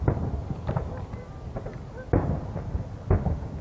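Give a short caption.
Aerial fireworks shells bursting: a string of about a dozen sharp bangs at irregular intervals over a low continuous rumble.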